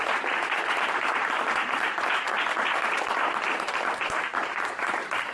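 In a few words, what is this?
applause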